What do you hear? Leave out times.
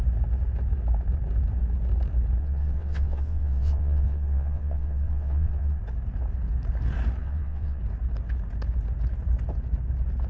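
Vehicle driving on a gravel road, heard from inside the cabin: a steady low rumble of engine and tyres with a few faint clicks scattered through it.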